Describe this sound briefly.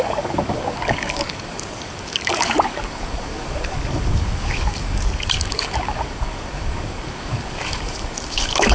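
Canoe paddle strokes on calm water.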